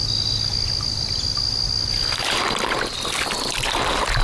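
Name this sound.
footsteps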